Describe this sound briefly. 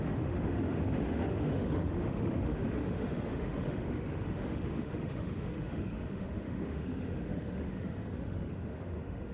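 A train running past with a dense, steady rumble of wheels on rail.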